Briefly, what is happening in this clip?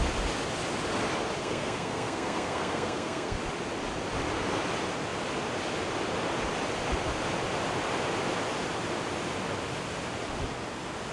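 Heavy storm surf in 20-foot seas breaking over a rocky shore: a steady rushing roar of breaking waves. Wind buffets the microphone in occasional low thumps.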